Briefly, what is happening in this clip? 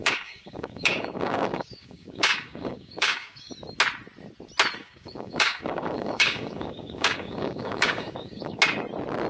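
Axe poll striking plastic felling wedges set in the back cut of a large conifer, driving them in to tip the tree.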